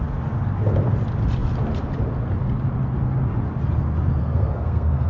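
Outboard boat motor running steadily, a low rumble, with a few light clicks about one and a half seconds in.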